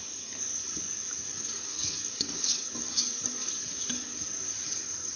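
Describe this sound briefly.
Dry rice poured from a bowl into a pot of boiling water: a steady rushing hiss of grains falling into the bubbling liquid, with a few light knocks.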